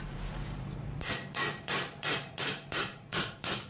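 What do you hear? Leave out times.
Hammer blows on a chisel driven between the old wooden handle scale and the tang of a rusty cleaver clamped in a vise, splitting the handle off.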